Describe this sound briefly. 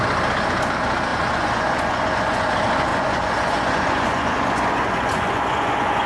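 Semi-truck tractor's diesel engine idling steadily at the kerb.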